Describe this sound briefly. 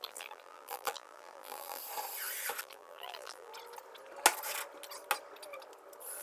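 Scattered knocks and scraping of a wooden plywood box being handled and pushed square, with a cordless drill driving screws into the plywood sheeting in a few short runs.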